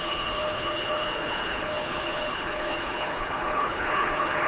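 De Havilland Canada Dash 8-400 twin turboprop on final approach, its propellers and engines giving a steady droning hum with several whining tones that slowly pulse in and out. It grows slightly louder near the end as the aircraft comes closer.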